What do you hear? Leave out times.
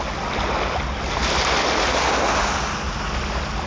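Small waves breaking gently and washing up a sandy beach.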